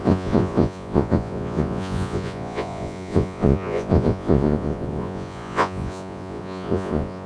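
A run of irregular knocks and clicks, as of hard objects being handled, with faint voices underneath.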